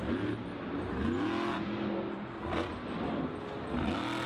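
Monster truck's supercharged V8 engine revving up and down repeatedly.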